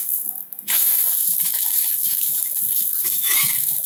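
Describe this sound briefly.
A steel spatula scraping and clinking on a flat griddle while an egg omelette with bread slices sizzles.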